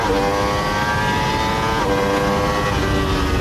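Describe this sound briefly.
Racing motorcycle engine heard onboard, its note sinking slowly.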